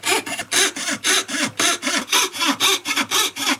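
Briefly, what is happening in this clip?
Jeweler's piercing saw cutting through a wooden board by hand.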